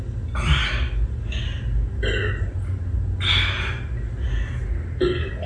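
A person breathing out in several audible sighs and gasps, catching their breath after chugging a beer, over a steady low room hum.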